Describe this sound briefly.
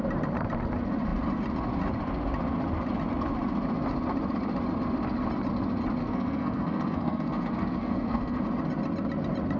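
A railcart's engine running steadily at an even pitch as the cart rides along the rails.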